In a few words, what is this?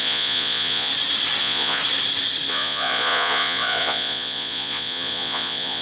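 animal call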